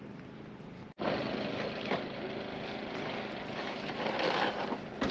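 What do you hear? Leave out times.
Wood campfire burning, crackling steadily with scattered sharp pops.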